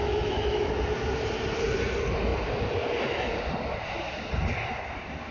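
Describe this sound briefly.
A 205 series 5000-subseries electric train pulling out and accelerating. Its VVVF inverter and traction motors whine in several slowly rising tones over the rumble of wheels clacking on the rail joints. The whine and rumble fade as the last cars pass and the train draws away.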